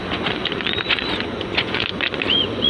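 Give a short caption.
Outdoor rural ambience.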